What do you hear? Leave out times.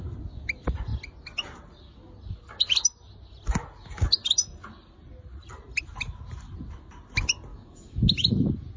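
Female European goldfinch calling: short, high chirps repeated irregularly, often in quick pairs or clusters, which the owner takes for anger at the camera.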